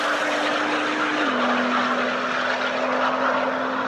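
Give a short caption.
Nissan GT-R NISMO's twin-turbo V6 at speed on a racetrack.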